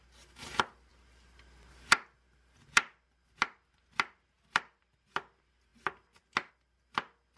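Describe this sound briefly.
Kitchen knife slicing shiitake mushroom, onion and zucchini on a wooden cutting board, each stroke a sharp knock of the blade against the wood.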